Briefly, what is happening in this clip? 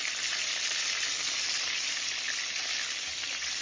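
Chicken drumsticks sizzling as they shallow-fry in hot oil in a nonstick pan, a steady hiss with a few light knocks.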